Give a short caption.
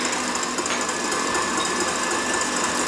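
Electric mixer running steadily, whisking foamy egg whites with cream of tartar toward soft peaks for meringue.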